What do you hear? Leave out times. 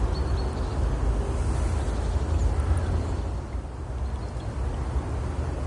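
Outdoor ambience.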